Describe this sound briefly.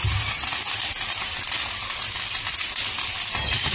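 Fish frying in oil in a pan, a steady sizzling hiss with scattered crackles, and a few light knocks of food being handled.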